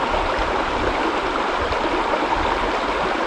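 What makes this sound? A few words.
stream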